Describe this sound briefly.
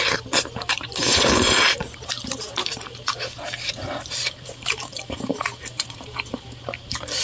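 A person chewing a mouthful of spicy chicken feet and noodles close to the microphone, with crunching and many small wet mouth clicks.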